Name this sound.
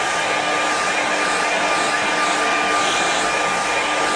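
hair dryer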